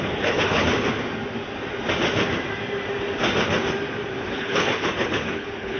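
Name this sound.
freight train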